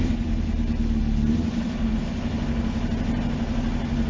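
Rover SD1's 3.5-litre V8 engine catching right at the start and then running steadily. This is the first start after an oil change and a new oil pressure sender.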